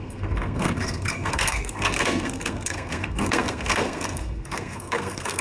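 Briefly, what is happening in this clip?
Key being worked in a door lock: a string of light metallic clicks and rattles from the key, the lock and the keyring.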